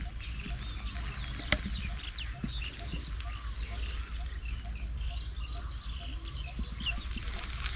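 Small birds chirping, many short high calls and quick pitch glides overlapping throughout, over a steady low rumble. One sharp click about one and a half seconds in.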